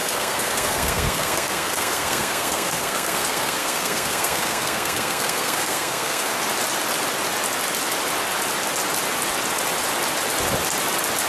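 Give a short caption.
Steady rain hissing, broken by several short, low rumbles.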